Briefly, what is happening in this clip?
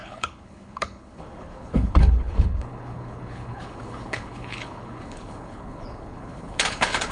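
Scattered clinks and knocks of kitchenware: a metal spoon, a ceramic bowl and a pot.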